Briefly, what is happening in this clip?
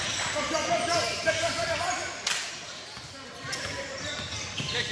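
A basketball bouncing on a hardwood gym floor during a youth game, with voices shouting from time to time in the large hall.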